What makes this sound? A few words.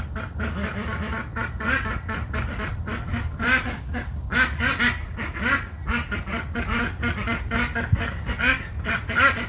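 duck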